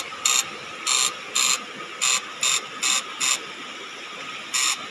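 Homemade electrofishing shocker's circuit buzzing in short bursts, about ten of them at an uneven pace of roughly two a second, with a pause of about a second near the end.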